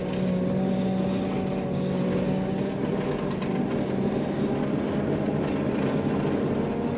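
Wheel loader's diesel engine running steadily, its pitch rising slightly just at the start and then holding even.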